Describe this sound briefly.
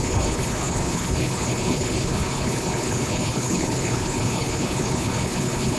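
Garbage truck idling with a steady, unchanging hum.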